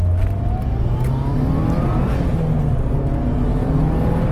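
Mitsubishi Lancer Evo VI Tommi Makinen Edition driving on the road, engine pulling under acceleration. A whine climbs steadily in pitch for about two and a half seconds and then falls away, over a loud, steady low engine drone.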